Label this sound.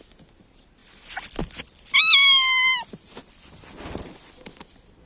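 cat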